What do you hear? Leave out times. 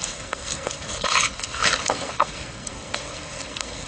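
A knife cutting and peeling a fresh bamboo shoot: crisp crackling and tearing as the husk sheaths are stripped and sliced.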